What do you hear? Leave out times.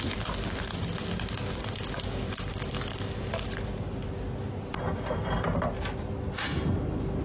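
Scored wiener sausages sizzling in hot oil in a non-stick frying pan.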